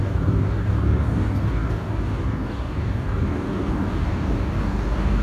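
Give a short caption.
Airbus A320-216's CFM56 jet engines heard as a distant, low, steady rumble as the airliner passes and moves away overhead.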